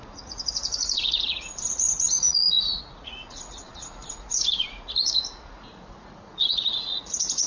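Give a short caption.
Small birds singing and chirping: a run of high chirps and quick falling whistled phrases, one after another, with short gaps.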